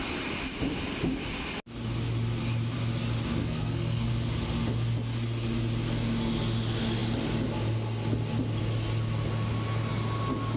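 Regional passenger trains moving past close to a station platform: running and wheel-on-rail noise. The sound cuts out abruptly about one and a half seconds in and resumes with a second train's steady low drone as it passes.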